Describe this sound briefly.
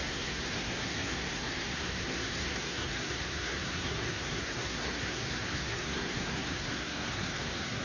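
Fast mountain river rushing over rocks in white-water rapids: a steady, even roar of water.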